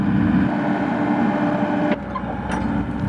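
Tracked hydraulic excavator's engine running steadily, its sound changing abruptly and dropping slightly about two seconds in.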